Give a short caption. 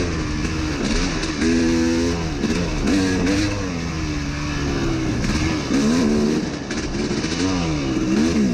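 Two-stroke Yamaha YZ250 dirt bike engine being ridden hard, its pitch repeatedly rising and falling as the throttle is rolled on and off.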